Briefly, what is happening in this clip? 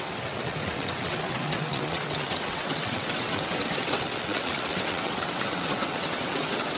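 OO gauge model trains running round a layout.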